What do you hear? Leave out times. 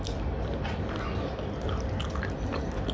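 A person chewing food close to the microphone, with soft mouth sounds and scattered small clicks, over a steady low hum.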